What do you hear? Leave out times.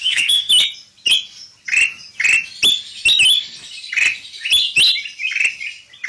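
A flock of kutilang emas (ruby-throated bulbuls) calling in a dense, busy chorus of short, sharp chirps and quick rising notes that overlap almost without pause. It is a lure recording for drawing wild bulbuls in.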